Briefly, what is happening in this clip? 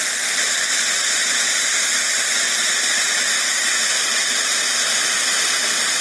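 Ground fountain fireworks spraying sparks with a steady, loud hiss.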